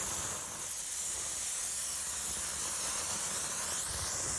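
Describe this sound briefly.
Garden hose spray nozzle running water into a bucket of wash-and-wax foam, adding water to thin out the suds.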